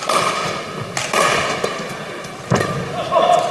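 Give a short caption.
Badminton rally.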